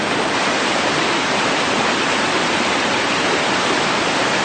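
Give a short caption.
Rocky mountain trout stream rushing steadily over stones, with a few faint clicks late on.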